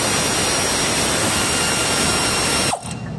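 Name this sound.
power ratchet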